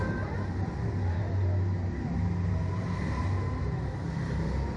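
Steady low rumble of amusement-ride machinery at a slingshot ride's capsule while it waits to launch.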